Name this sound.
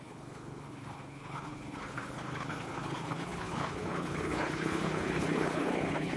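vehicle engine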